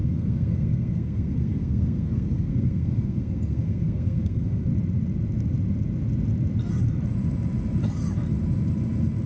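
Steady low roar of a Boeing 737-800's jet engines and the rushing air, heard from inside the cabin over the wing as the airliner climbs at takeoff power. Two brief rustles come about six and a half and eight seconds in.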